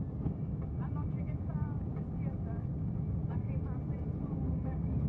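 Steady low rumble of a moving vehicle's engine and tyres on the road, heard from inside the vehicle. The low engine hum grows louder and steadier near the end.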